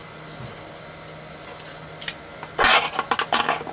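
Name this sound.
hex key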